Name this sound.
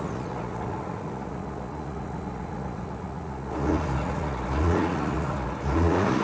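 diesel engine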